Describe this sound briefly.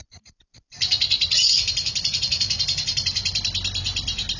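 Lovebird 'ngekek'.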